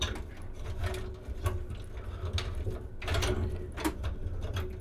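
Ethernet patch cables being unplugged from a network switch and handled: irregular clicks of the cable plugs and their latches, with cables rattling and rubbing together, over a faint steady hum.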